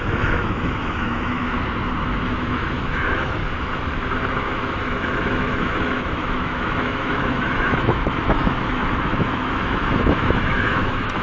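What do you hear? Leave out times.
Road noise inside a moving car: a steady rumble of tyres and engine.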